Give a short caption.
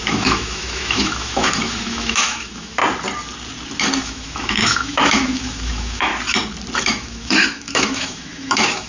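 Steel ladle stirring vegetables and spice powders in a kadai over a low sizzle of frying, with irregular scrapes and knocks of the ladle against the pan.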